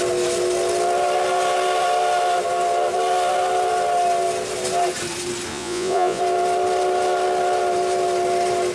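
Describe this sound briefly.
Multi-chime steam whistle sounding a chord in two long blasts.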